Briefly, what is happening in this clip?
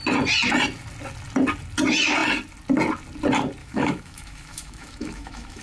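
A metal spatula stirring and scraping thick masala in a kadai.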